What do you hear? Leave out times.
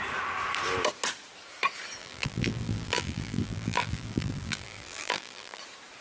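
Meat cleaver chopping bone-in mutton breast on a wooden tree-stump block.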